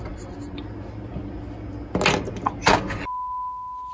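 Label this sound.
test tone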